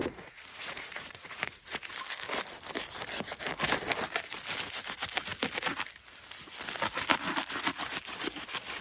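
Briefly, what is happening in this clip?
Foil-faced insulation sheet crinkling and tearing as it is handled and cut with a knife: uneven scratchy rustling with brief pauses.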